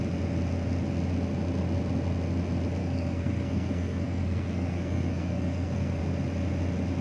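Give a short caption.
Cabin drone of a single-engine turboprop plane in cruise.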